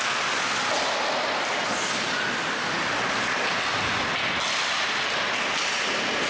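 Ice hockey play on the rink: skates scraping the ice and sticks clacking over a steady rushing noise.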